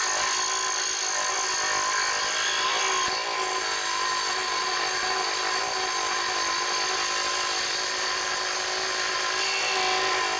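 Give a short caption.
Proxxon scroll saw running with its reciprocating blade cutting thin wood: a loud, steady machine sound with many even tones.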